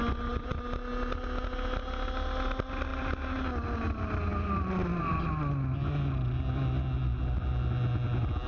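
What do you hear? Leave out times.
Racing kart's 125cc two-stroke TaG engine at racing speed, heard onboard. The revs climb along the straights and drop off into the corners several times.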